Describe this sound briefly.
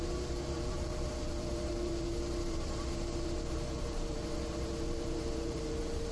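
City bus engine running and tyre-and-road rumble heard inside the passenger cabin while the bus drives along.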